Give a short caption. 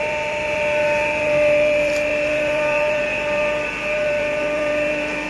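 Running workshop machinery giving a steady whine of several unchanging tones.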